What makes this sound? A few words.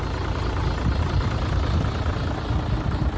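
diesel engine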